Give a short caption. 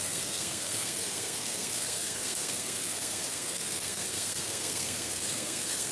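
Steady rain falling on dense garden foliage: an even, unbroken rush of noise that holds at the same level throughout.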